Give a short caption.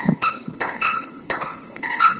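Puppy chewing a squeaky toy: the toy squeaks over and over, about a dozen short squeaks in quick, uneven succession, with a few faint clicks between.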